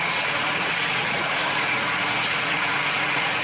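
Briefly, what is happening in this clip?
Boat's diesel engine running steadily at constant speed: a continuous, unchanging drone.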